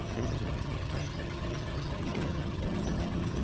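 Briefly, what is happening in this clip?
UTB U445 tractor's four-cylinder diesel engine idling, with an even, rhythmic beat.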